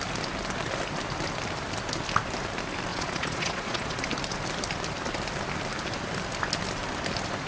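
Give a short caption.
Steady rain falling: an even hiss with many separate drops ticking on a hard surface.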